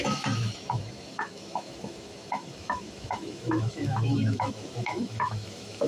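Wooden spoon knocking and scraping chopped onions off a ceramic plate into an aluminium pot: a string of sharp, light clacks, two or three a second.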